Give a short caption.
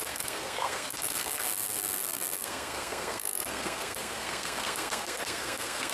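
Small rocky stream running steadily while a hooked brown trout splashes at the surface.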